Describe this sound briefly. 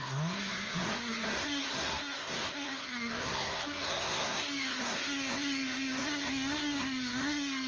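2001 Honda S2000's 2.0-litre F20C four-cylinder engine revved while the car stands still.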